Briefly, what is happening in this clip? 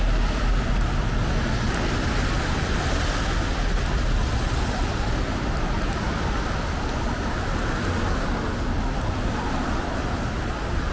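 Road traffic: cars and a bus moving along the road beside the pavement, a steady rumble of engines and tyres.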